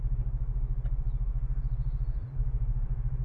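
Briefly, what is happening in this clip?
A steady low hum.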